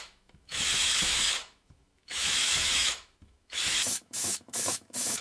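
Power drill with a small pilot bit boring holes through the hollow uPVC skins of a window frame, in repeated bursts. There are two runs of about a second each, then a quick series of about five short bursts near the end.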